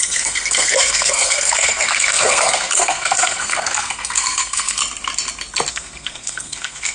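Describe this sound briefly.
Apple and carrot juice being poured into a glass jar.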